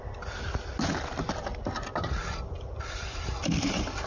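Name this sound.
shovel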